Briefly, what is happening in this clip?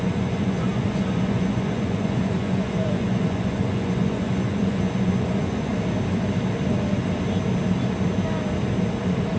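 Jet airliner cabin noise in flight: a steady, even hum of engines and airflow heard from inside the cabin, with a faint steady whine over it.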